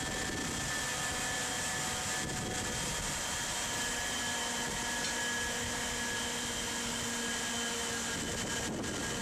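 Steady drone of heavy machinery with several thin whining tones on top, and a lower whine joining about three and a half seconds in.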